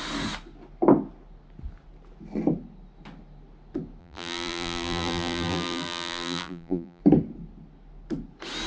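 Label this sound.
drill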